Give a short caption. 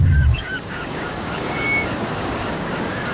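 Steady surf and wind ambience with birds calling.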